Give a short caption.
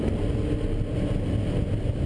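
Inside the cabin of a turbocharged Mazda Miata (about 10 psi) at full throttle.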